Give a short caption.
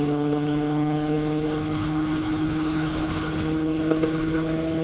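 Yamaha MT-09's three-cylinder engine running through a Revoc SP carbon full exhaust system while riding at speed. The engine note holds or slowly rises.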